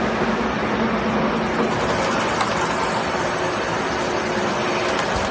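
Hydraulic steel pipe chamfering machine running: a steady hum with a low tone under a broad noise, and a higher hiss joining in about one and a half seconds in.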